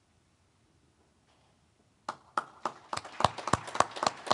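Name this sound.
applause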